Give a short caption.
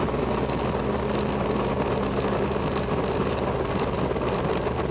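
Extra 300L's six-cylinder Lycoming engine idling steadily during the landing rollout, heard from inside the closed cockpit canopy.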